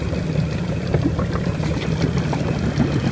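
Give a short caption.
Water lapping and splashing in small irregular ticks against the hull of a small wooden boat, over a steady low hum.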